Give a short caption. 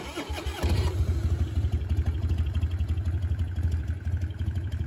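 1999 Harley-Davidson FXSTB Night Train's V-twin, breathing through a Mikuni HSR carburettor and S&S air cleaner, with a genuine-option muffler.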